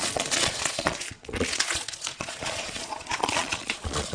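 Hands pulling packing tape and opening a cardboard shipping box: irregular crinkling and rustling of tape and cardboard in quick, uneven strokes.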